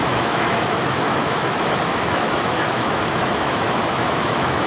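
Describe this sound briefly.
Heavy rain falling steadily, a dense, even hiss that does not let up.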